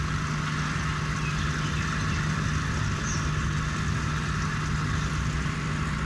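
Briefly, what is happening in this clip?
An engine running steadily at an even pitch, a constant low hum over an outdoor hiss.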